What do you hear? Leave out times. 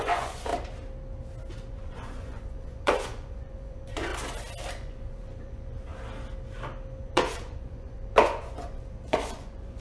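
A drywall taping knife working setting-type joint compound: scraping it off a stainless mud pan and smearing it onto a ceiling patch.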